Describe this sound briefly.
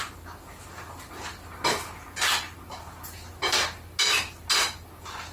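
Cooking utensils knocking and clinking against a pot on the stove: about a dozen short, sharp knocks at irregular intervals, several in quick pairs.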